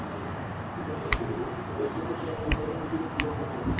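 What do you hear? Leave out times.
Fingertip taps on a smartphone touchscreen.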